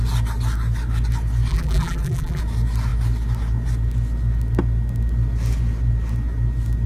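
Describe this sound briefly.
Paper and small craft tools rubbing and scraping faintly on a wooden mouse trap during papercrafting.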